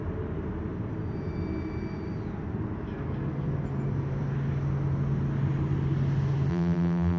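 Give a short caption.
Low, steady rumble.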